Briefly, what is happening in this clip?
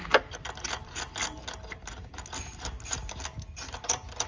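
Hand socket ratchet clicking in quick runs as a bolt is worked, with light clinks of metal tools.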